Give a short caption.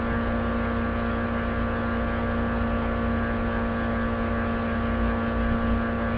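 Steady electrical mains hum with several fixed tones.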